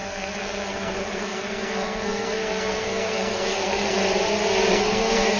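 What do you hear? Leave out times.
DJI Mavic Air 2 quadcopter's propellers whining as it descends and lands, a steady multi-tone hum that grows louder as it comes down close.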